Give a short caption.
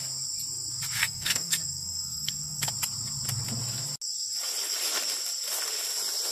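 Steady, high-pitched chorus of insects chirring.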